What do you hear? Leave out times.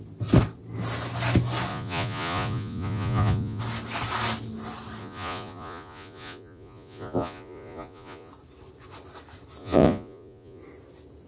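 Hands kneading a stiff sourdough dough in a stainless steel bowl, working in the dry flour.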